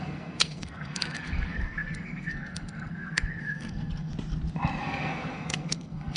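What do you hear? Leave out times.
Small vice grips clamped on the steel sleeve of a sleeve anchor (dynabolt), being wiggled to work the wedged sleeve out of its hole in the rock.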